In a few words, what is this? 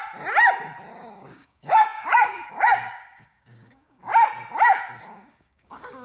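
dog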